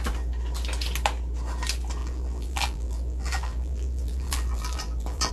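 A saucy seafood boil of crawfish, shrimp, clams, corn and potatoes being poured into an aluminium foil pan: scattered wet squishes and small clicks of shells and food landing, over a steady low hum.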